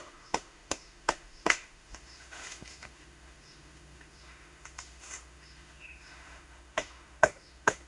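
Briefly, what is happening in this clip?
A blade chopping into the bark of an agarwood (Aquilaria) tree as the bark is cut to be stripped.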